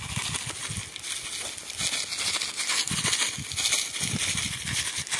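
A plastic bag crinkling as oxalic acid crystals are shaken out of it over sandy soil, with irregular low thuds of handling.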